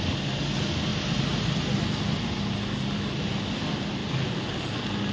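A steady low engine hum under a broad, even wash of noise.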